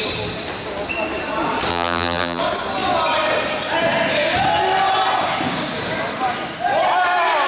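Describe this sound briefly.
A basketball bouncing on a gym court amid players' and onlookers' indistinct shouting and chatter, echoing in a large hall.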